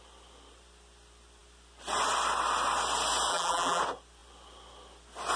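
A person breathing out close to the microphone: one long exhale of about two seconds, then a shorter one near the end, followed by a small click.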